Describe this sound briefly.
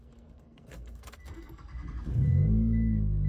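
Keys rattle and an evenly beeping chime sounds.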